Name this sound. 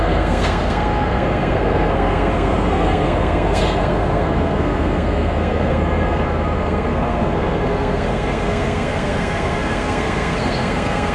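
diesel locomotive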